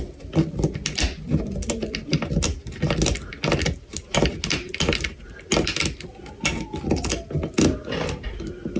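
Cable shears cutting at an angle through spent .22 brass casings packed with monofilament fishing line: a run of irregular sharp clicks and crunches as the blades are worked through the brass.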